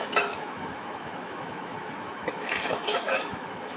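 A metal spoon clinking against a serving bowl: two sharp clinks at the start and a short run of clinks about three seconds in, over a steady background hiss.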